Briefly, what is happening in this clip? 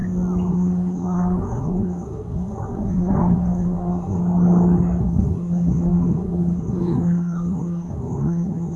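A steady engine drone holding one low hum tone, with low rumble.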